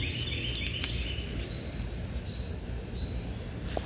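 Outdoor garden ambience: a steady low rumble on the microphone, with a quick series of faint, high chirps during the first second or so.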